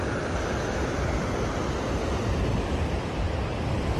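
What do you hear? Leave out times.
Gullfoss, a large two-tiered waterfall, pouring into its gorge: a steady rush of falling water.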